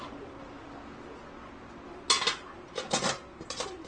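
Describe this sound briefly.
Dishes and metal utensils clinking and clattering.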